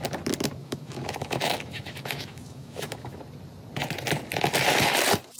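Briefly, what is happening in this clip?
Close handling of a leather handbag: a string of soft rustles, crinkles and scrapes from the bag, its zipper and the paper inside.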